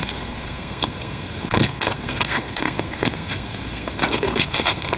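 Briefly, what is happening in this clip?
Rubber skin of a Griffin Survivor case being peeled off its hard plastic inner shell by hand: scattered sharp clicks and snaps with soft rubbing scrapes, coming in irregular clusters.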